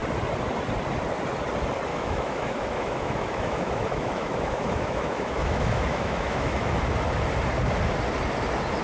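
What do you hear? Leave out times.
Steady rushing of a creek flowing over rocks and small rapids.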